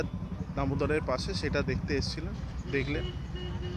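A man speaking over a steady low rumble. About three seconds in, a steady high tone comes in and holds.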